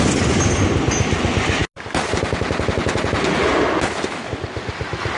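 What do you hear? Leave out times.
Long bursts of fully automatic gunfire, rapid evenly spaced shots with short lulls between bursts; the first stretch is an AK-47 firing on full auto.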